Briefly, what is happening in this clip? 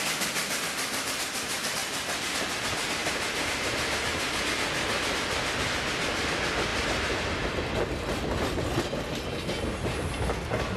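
Steam-hauled train of hopper cars coming out of a tunnel and passing close by with a loud, continuous rush of noise.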